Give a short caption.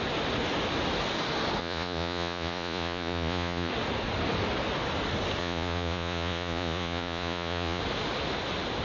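Rough Atlantic waves surging and washing among coastal rocks.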